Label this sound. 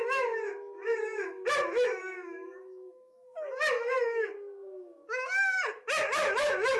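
dog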